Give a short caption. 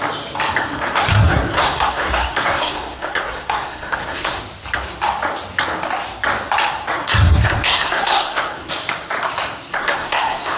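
Table tennis ball clicking back and forth off bats and table in rallies, in an irregular patter of sharp ticks.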